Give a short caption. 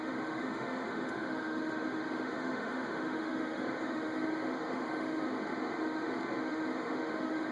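A desktop PC's many cooling fans, among them the Corsair H100i radiator fans, running together in a steady whir with a low hum while the CPU is under full stress-test load.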